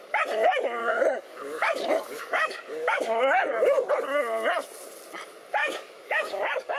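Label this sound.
dog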